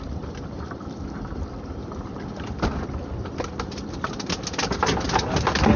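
Lobster pots and rope being handled aboard a small open boat. Dense rattling and clattering starts about two and a half seconds in and gets louder toward the end, over a low steady rumble.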